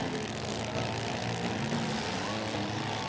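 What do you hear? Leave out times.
Several stock six-cylinder car engines running and revving at once in a steady, continuous mix, their pitches shifting up and down.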